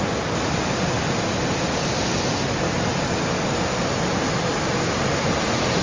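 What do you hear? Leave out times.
Water gushing through the open gates of a dam spillway and rushing down the channel below.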